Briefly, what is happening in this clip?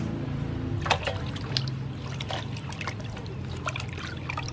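Water splashing, sloshing and dripping in a metal basin as a piece of raw beef is washed by hand, with pours of water now and then.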